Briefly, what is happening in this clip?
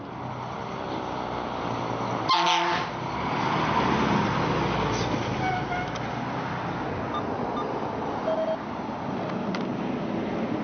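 Fire engine passing close, its diesel engine and tyres running steadily.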